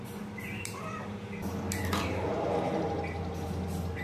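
Scissors snipping flower stems, two sharp snips about a second apart, with stems and leaves rustling as they are handled.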